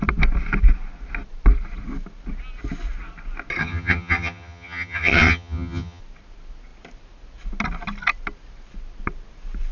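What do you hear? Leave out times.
Dry leaves crunching and rustling in irregular bursts, with scrapes and a few sharp knocks, as a fallen dirt bike is handled and dragged upright on a leaf-covered rocky slope.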